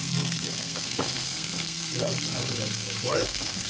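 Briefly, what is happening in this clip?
Bacon rashers frying in a pan, with a steady sizzle and a few light knocks from the pan.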